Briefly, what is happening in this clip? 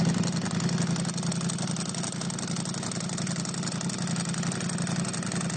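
Ducati Streetfighter V4S's 1103 cc Desmosedici Stradale V4 engine idling at a steady pitch.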